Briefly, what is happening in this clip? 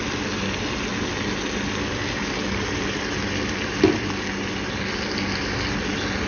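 Sliced carrots and green peppers sizzling steadily in a non-stick frying pan with oyster sauce, over a faint steady low hum.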